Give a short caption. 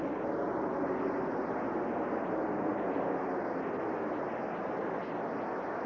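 Four-engine turboprop patrol aircraft, a US Navy Lockheed P-3 Orion, flying low past with a steady engine drone.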